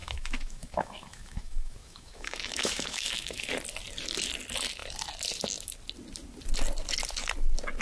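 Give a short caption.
Close-miked eating of saucy noodle wraps: wet chewing and biting with crunchy bites.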